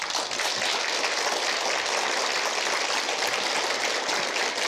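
Studio audience applauding steadily, the applause breaking out at once.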